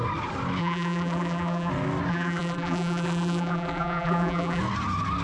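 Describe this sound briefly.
Car engine revving up and down over and over while its tyres squeal and skid, as a car spins donuts.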